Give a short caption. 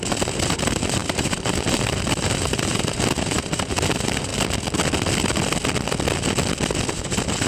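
Caterham Seven racing car's four-cylinder engine running hard under racing load, heard from an onboard camera mounted on the car, mixed with wind and road noise.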